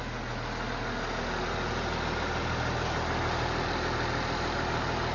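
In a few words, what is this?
excavator engine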